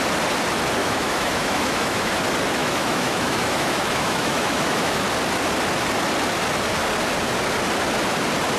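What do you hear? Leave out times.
Whitewater rapids of a fast glacier-fed river rushing over boulders.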